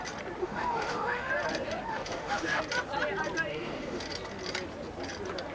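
Background talk from people standing around, with a few faint clicks.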